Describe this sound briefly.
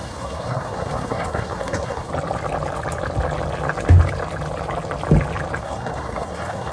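Food sizzling steadily in a hot pan, with a few scattered knocks and clinks of a utensil against the cookware.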